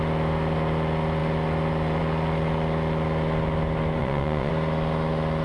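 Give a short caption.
Powered paraglider's engine and propeller droning steadily at cruise throttle in flight.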